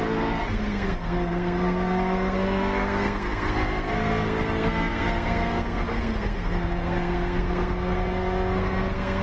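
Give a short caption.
Stock 1ZZ-FE 1.8-litre four-cylinder engine of a 2000 Toyota MR2 Spyder heard from inside the cabin under hard track driving.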